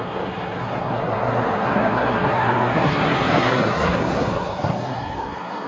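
Airliner passing close by, its engine noise swelling to a peak about halfway through and then fading, with gusty wind buffeting the microphone.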